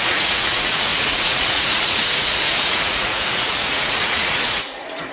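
Compressed-air blow gun blasting chips off a milling fixture and its machined parts: a loud, steady hiss that cuts off about four and a half seconds in.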